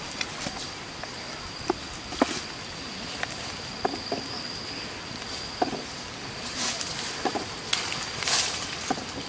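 A steady high insect trill on one tone, with scattered light clicks and knocks and a few short rustles as green bamboo poles are handled and laid over a wood fire.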